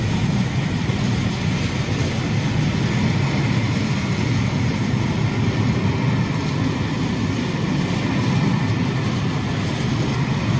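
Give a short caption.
Steam locomotive 35018 British India Line, a rebuilt Merchant Navy class Pacific, approaching and passing close by with its train.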